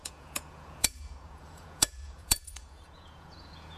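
About five sharp metallic hammer blows on a hardened, untempered steel blade held over an anvil, the last ones in quick succession as the blade snaps into pieces. The steel is very brittle because it has been hardened but not tempered.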